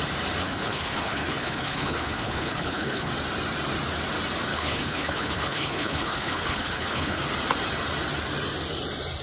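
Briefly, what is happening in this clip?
Steady vehicle noise.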